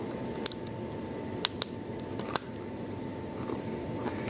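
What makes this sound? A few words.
connector handling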